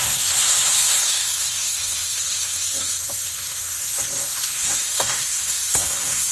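Chopped onions sizzling in hot oil in a frying pan as they start to fry, with several clicks of a metal spatula against the pan as they are stirred from about two and a half seconds in.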